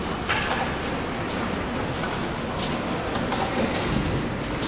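Construction site noise: a steady machinery rumble with scattered sharp metallic clanks and knocks.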